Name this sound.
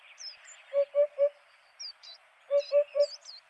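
hoopoe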